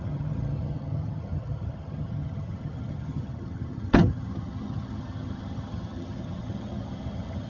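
A car door on a GMC Acadia shuts with a single hard slam about four seconds in. Steady background noise runs throughout, and a low steady hum is more noticeable after the slam.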